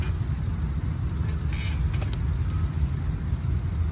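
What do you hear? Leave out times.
Log campfire burning with a steady low rumble and a few sharp crackles from the wood.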